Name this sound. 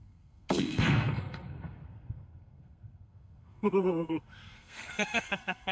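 gunshot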